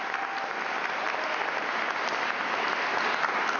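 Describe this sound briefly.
Audience applause.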